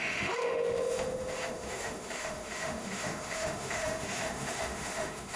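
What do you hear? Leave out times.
Atlas hand filer cranked against a tooth of a circular sawmill blade.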